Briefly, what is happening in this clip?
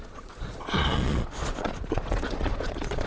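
A dirt bike and rider going down on a rocky, brushy slope: scraping, rustling through dry brush and rocks clattering in many small knocks, with rumbling handling noise on the camera microphone.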